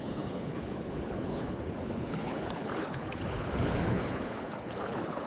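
Small waves washing in shallow surf, with wind rushing on the microphone; the wash swells briefly about four seconds in.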